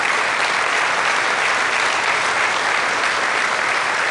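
Audience applauding steadily: dense, even clapping from a crowd.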